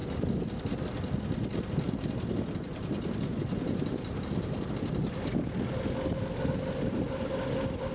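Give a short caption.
The engine of a LESNIK amphibious all-terrain vehicle runs steadily as the vehicle drives.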